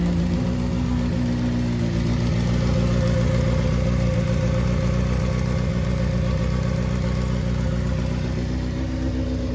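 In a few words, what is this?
motorcycle engine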